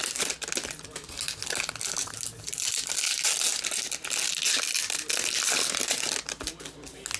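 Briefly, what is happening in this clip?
Foil trading-card packs being torn open and crinkled by hand: repeated bursts of crackling rustle with short pauses between them.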